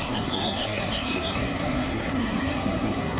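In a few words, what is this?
jet engine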